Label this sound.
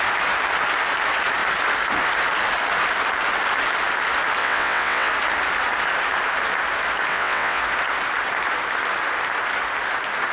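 arena horn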